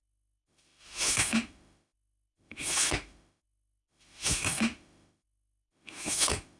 Sound effects > Objects / House appliances
Tripod Leg Unlock/Extend C
Extending and retracting a tripod. Recorded with a Zoom H2n, using only the mid microphone (single cardioid condenser)
camera, extend, lock, monopod, protract, retract, selfie, selfiestick, stick, tripod, unlock